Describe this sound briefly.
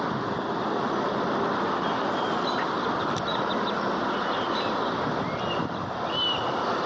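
Steady rushing background noise.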